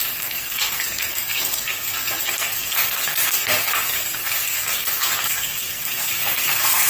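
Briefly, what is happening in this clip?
Pieces of tilapia frying in hot oil in an aluminium wok.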